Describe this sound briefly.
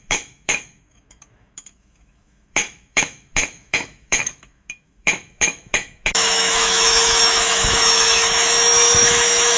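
A small hammer striking a rusty steel screwdriver shaft laid across a sledgehammer head used as an anvil: two quick runs of sharp metal blows with a short pause between them.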